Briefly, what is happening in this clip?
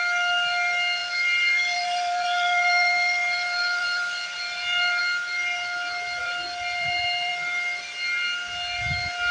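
Handheld electric paint spray gun running with a steady high motor whine while spraying wood polish, its strength wavering slightly as the gun is moved.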